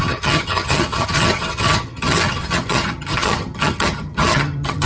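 Cucumber being grated on a stainless steel box grater, a quick run of scraping strokes about three or four a second.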